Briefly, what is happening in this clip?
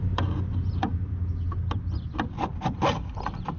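Metal screwdriver clicking and scraping against the plastic tail light housing of a 2015–2020 Hyundai Tucson as it pries the light's clips loose: many sharp, uneven clicks and short scrapes.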